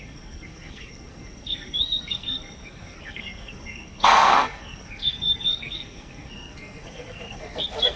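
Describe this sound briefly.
Impala alarm calls.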